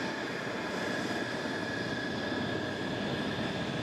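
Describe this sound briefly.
Rolls-Royce Dart turboprop engines of a NAMC YS-11 running at high power with a steady high-pitched whine over a broad roar, as the aircraft begins its takeoff roll.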